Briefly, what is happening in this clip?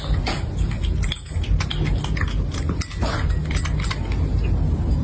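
Kitten yowling loudly and roughly over its food bowl while eating, amid a dense run of crunching clicks from the dry kibble.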